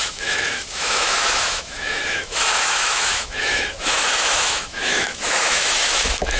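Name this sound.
blowing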